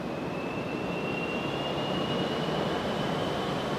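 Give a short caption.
Full-scale wind tunnel running: a loud, steady rush of air with a high whine.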